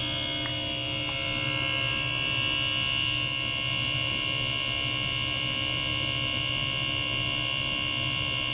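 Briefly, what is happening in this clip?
Small electric circulation pump's motor running steadily: a continuous buzzing whine with a low hum beneath it, circulating water through the tubing.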